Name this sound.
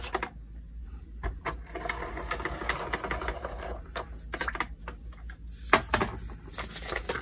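tape runner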